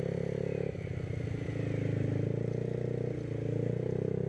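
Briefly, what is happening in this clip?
Motorcycle engine running while riding, its note dropping and picking up again several times as the rider changes throttle and gear.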